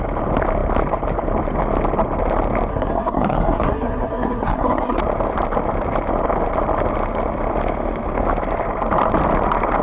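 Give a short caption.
Scott Genius full-suspension mountain bike descending a loose gravel track: a continuous rumble and rattle of tyres and frame over stones, with frequent sharp clacks from impacts, growing a little louder as speed builds.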